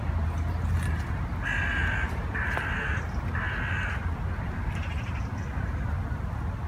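A crow cawing: three harsh caws about a second apart, then a fainter fourth, over a steady low background rumble.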